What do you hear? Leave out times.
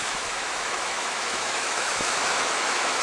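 Steady rushing of sea water washing among rocks on a rocky shore.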